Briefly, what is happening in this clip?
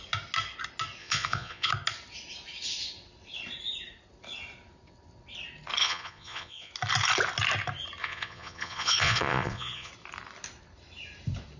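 Ice cubes clinking and knocking against a drinking glass as they are put into the coffee, in several clusters of clinks.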